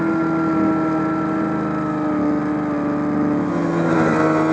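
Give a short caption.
1974 John Deere 300 snowmobile's two-stroke engine running under way.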